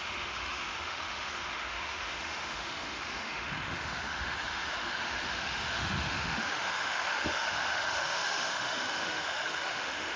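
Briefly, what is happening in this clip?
Jet airliner engines at taxi power.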